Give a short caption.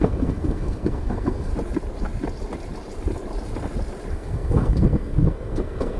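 Wind buffeting the microphone.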